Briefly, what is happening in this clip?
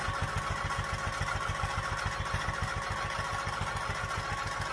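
Domestic electric sewing machine running steadily, sewing a line of top stitching through layered fabric.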